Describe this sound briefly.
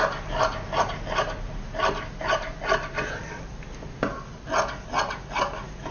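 Tailor's scissors cutting through cloth.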